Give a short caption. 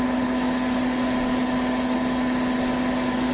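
Pelonis disc furnace running on its fan-only setting: a steady motor hum with a rush of air.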